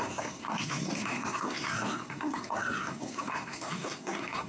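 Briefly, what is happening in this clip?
Chicken pieces deep-frying in hot oil, with a continuous sizzle and many small crackles. Now and then the slotted spoon clinks and scrapes against the pan as the pieces are turned and lifted.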